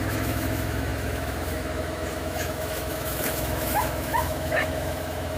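Three short, high, rising animal squeaks in quick succession about four seconds in, over a steady low machine hum.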